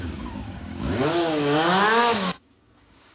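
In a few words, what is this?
motorcycle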